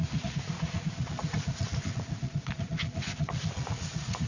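A steady, fluttering low rumble runs throughout, with a few light clicks and taps of metal utensils being handled and set down on a canvas cloth over a wooden table.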